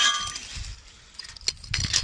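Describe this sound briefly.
Rusty steel chain and padlock clinking and rattling as they are handled, with a few sharp metallic clicks and two short spells of jangling links.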